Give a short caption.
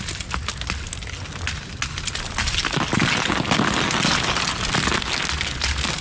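Thick ice glaze cracking and breaking: a steady run of sharp cracks and clinks.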